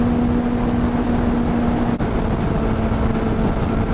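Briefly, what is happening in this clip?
Kawasaki Z800 inline-four engine heard from on board, pulling hard in gear with its pitch climbing.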